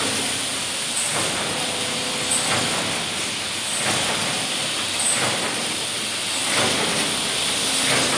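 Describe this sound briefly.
Automatic pail-handle wire forming machine running in its production cycle: a steady stream of regular mechanical clacks, over a constant high whine and air hiss.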